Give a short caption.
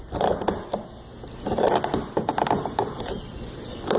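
Irregular clicks and clacks of pliers gripping and turning a brass air chuck fitting as it is tightened into a threaded PVC end cap.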